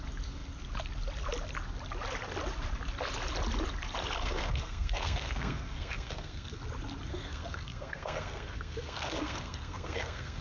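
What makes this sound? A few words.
water splashing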